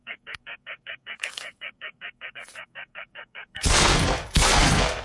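A rapid volley of pistol gunfire breaks out about four seconds in, a dense, loud burst of shots that runs on past the end. Before it, a steady quick pulsing at about six beats a second.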